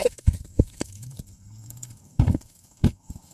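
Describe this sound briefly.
Firewood logs being tossed by hand and landing on other logs: irregular hollow wooden knocks and clunks, sometimes two or three in quick succession.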